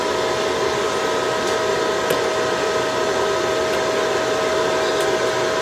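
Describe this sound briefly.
MIG welder's wire-feed motor whining as the torch trigger is pressed, over the machine's steady hum; the drive roll is not turning the flux-core wire because the tension arm is set too tight.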